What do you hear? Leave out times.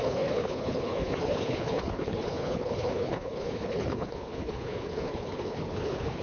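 Storm wind buffeting the microphone over the wash of choppy sea, with a steady droning hum underneath.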